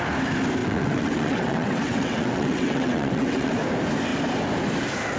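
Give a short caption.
Frecciabianca passenger train passing at speed.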